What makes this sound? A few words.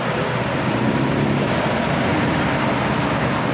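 car engine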